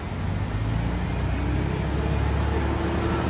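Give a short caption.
Kyoto Tango Railway KTR700-series diesel railcar pulling out of the station, its diesel engine running under power.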